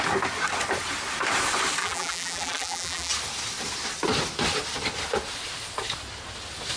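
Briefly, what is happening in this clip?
Footsteps and rustling through dry leaves and twigs, with scattered light knocks from bamboo poles being carried.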